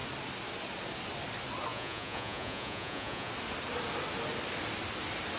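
A waterfall pouring: a steady, even rush of falling water.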